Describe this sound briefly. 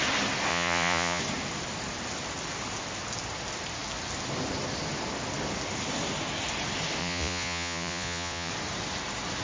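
Steady rain hissing down on wet pavement.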